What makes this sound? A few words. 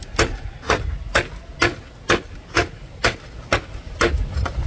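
knocking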